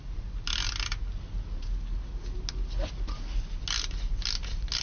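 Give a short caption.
Socket ratchet clicking as a 13 mm socket winds the oversized sump drain nut back into a motorbike's oil pan after an oil change. There are a few separate bursts of clicking.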